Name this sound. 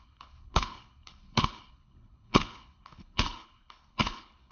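airsoft pistol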